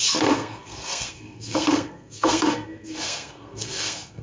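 Silicone spatula stirring and scraping dry semolina through melted ghee in a nonstick wok, in repeated short strokes under a second apart, as the semolina is roasted on low heat.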